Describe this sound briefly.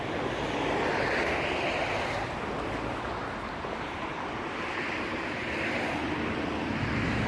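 Passing road traffic, its tyres hissing on a wet road, with two swells as vehicles go by, over a steady rush of outdoor noise.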